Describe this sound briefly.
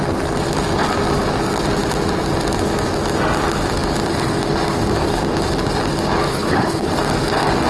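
Stick-welding arc from a Premier 160 inverter welder, a 2.6 mm electrode at 80 amps running a long bead on 3 mm steel plate.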